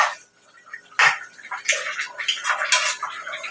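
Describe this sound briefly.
A spoon stirring stew chicken in a pan, knocking and scraping against the pan.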